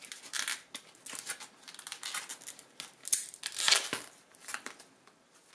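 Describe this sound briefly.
Cardboard and tape being peeled and torn away by hand from a cured epoxy resin block cast with colored pencils, demolding it.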